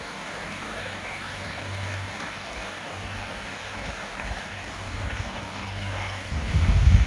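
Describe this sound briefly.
Shallow creek trickling over rocks, a steady faint rushing of water.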